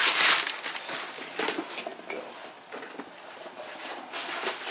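Brown packing paper crinkling loudly as a wrapped box is pulled out of a cardboard shipping box, giving way after about a second to quieter rustling and light taps.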